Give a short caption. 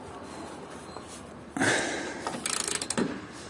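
Socket ratchet clicking in several short runs of quick clicks with pauses between, as roof-rack bracket bolts are done up tight to compress their rubber seals.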